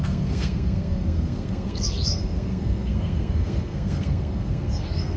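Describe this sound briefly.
Outdoor ambience: a steady low background rumble with small birds chirping, short chirps scattered throughout.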